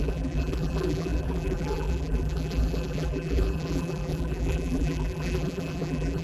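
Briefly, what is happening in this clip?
Freight train of boxcars rolling past close by: a steady, continuous rumble of steel wheels on the rails.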